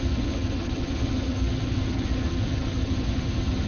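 Steady electrical mains hum with a constant background hiss, unchanging throughout, the noise floor of a low-quality recording setup.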